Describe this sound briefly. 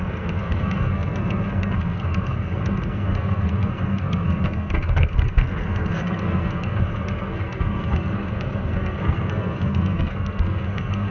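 G scale model tram running on its track, heard from on board: a steady low hum from its electric motor drive with a fine crackling rattle of wheels on the rails.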